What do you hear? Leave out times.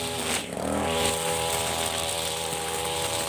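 Backpack brush cutter's small engine running at working speed while its metal blade cuts long grass.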